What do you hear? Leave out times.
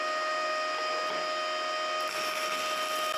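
Stick-welding arc on a 6013 electrode crackling steadily as a zigzag weave bead is run on flat steel plate.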